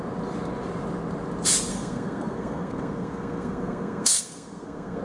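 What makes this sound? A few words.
CNC mill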